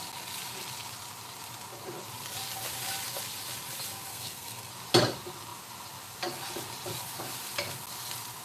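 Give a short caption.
Sliced red peppers and other vegetables sizzling in hot oil in a wok, stirred with a wooden spatula that scrapes and clicks against the pan, with a few loud knocks.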